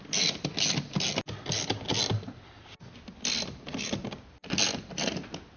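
Hand ratchet with an 8mm socket clicking in repeated short bursts as it drives the screws that hold the engine-bay cowl panel.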